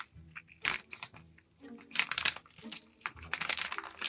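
A thick clear plastic vacuum-seal bag crinkling in irregular bursts as it is handled and cut with scissors.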